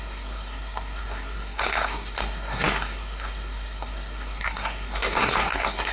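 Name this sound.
plastic packet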